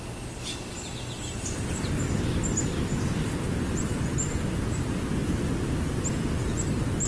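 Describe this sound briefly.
Small birds chirping.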